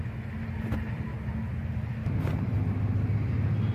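Steady low rumble of road traffic that grows a little louder a little after halfway, with two faint clicks.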